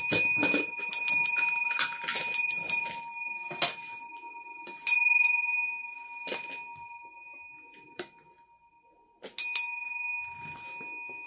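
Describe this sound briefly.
Brass singing bowl struck about a dozen times at uneven intervals.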